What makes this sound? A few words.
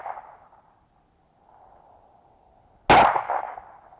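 shotgun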